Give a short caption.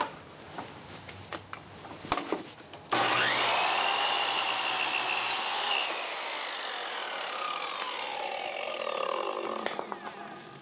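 Electric circular saw. Handling clicks and knocks come first.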